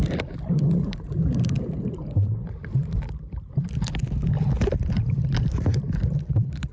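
Seawater sloshing around a submerged camera during snorkelling: a loud, muffled low rumble of moving water with scattered clicks and bubbling.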